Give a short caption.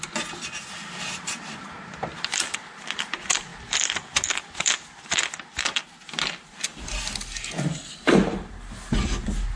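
Small metal clicks and clinks as a choke cable and its clamp are fitted to the control bracket of a Kawasaki V-twin engine with a screwdriver.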